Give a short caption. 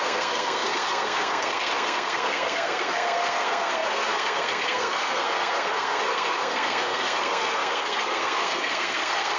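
Big Thunder Mountain Railroad mine-train roller coaster running along its steel track: a loud, steady clatter of the wheels and cars.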